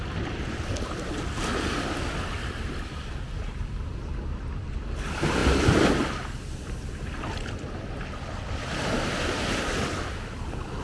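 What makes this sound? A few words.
ocean waves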